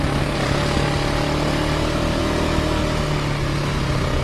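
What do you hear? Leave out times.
Polaris Sportsman 570 ATV's single-cylinder engine running steadily under way on a dirt trail, heard from on board.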